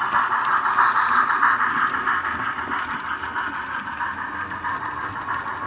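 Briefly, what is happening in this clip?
Steam locomotive sound for a model of the Ivatt tank 41250 running on track.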